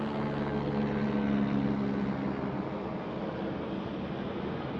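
Steady mechanical vehicle drone with an even rushing noise; a set of held tones fades out about two seconds in.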